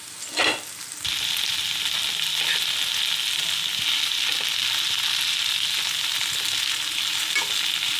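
Chopped okra sizzling in a non-stick kadai as a spatula stirs it. A sharp knock about half a second in; the sizzle starts suddenly about half a second later and then holds steady, with a lighter tap near the end.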